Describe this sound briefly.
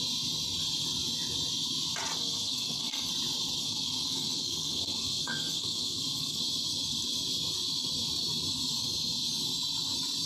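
An LPG brazing torch, boosted with compressor air, burning steadily with a continuous hiss. A few sharp clicks are heard as a thin metal rod stirs and taps inside the steel bowl.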